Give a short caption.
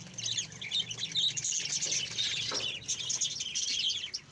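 Lovebirds chattering and screeching without a break, high-pitched.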